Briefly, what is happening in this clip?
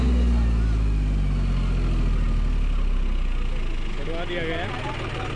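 John Deere 5105 tractor's three-cylinder diesel engine running hard with the tractor in soft sand.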